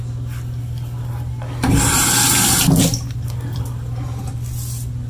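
A bathroom sink tap runs for about a second, ending in one sharp knock, over a steady low hum.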